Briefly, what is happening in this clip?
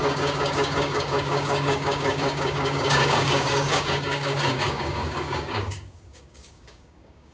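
Motor-driven homemade wire stripper, a converted metal roller/shear/brake machine, running steadily with a rapid pulsing as it pulls insulated copper wire through its rollers.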